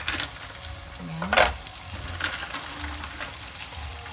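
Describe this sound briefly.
Oil sizzling in a hot pan of onions as horn snails (bagongon) are dropped in by hand.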